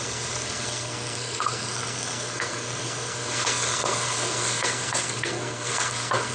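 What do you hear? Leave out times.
Chopped bok choy and garlic sizzling in oil in a wok, a steady hiss.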